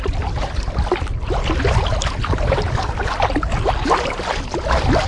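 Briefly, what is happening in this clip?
Kayak paddle strokes splashing and dripping in seawater, irregular and ongoing, over a steady low rumble.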